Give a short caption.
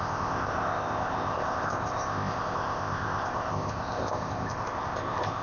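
Soundtrack of a bird video playing through a tablet's small speaker: a steady outdoor hiss with a few faint, scattered high bird chirps.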